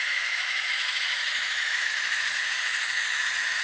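Sound decoder in an N scale diesel locomotive model playing a steady diesel engine sound through its tiny speaker as the model rolls along the track. The sound is thin, with almost no deep bass.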